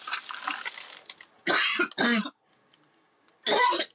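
Crinkling of plastic drill bags being handled, then a woman's two coughs, a short pause, and a third cough near the end. The coughs are the loudest sounds.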